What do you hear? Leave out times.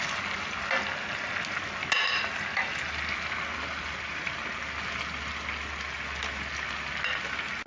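Beef steaks sizzling in a cast-iron pan over a wood fire, a steady frying hiss.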